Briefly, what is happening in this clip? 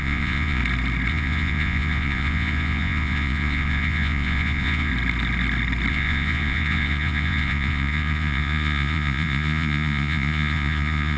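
BBV2+2 hovercraft running steadily at speed over ice: a loud, even engine and fan drone.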